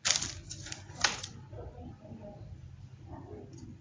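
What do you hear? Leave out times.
Red-handled cutters snipping the stems of latex artificial orchids.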